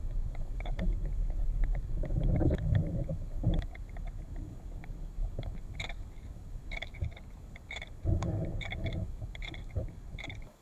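Rattle of a Micro Jerkman jerkbait heard under water, clicking in short irregular runs as the lure is jerked, over a low steady underwater rumble that stops abruptly about a second before the end.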